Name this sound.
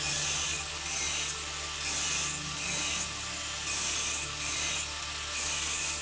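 hand tool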